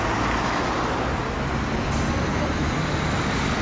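Steady road traffic on a city street: car and truck engines and tyres going by in a continuous rumble.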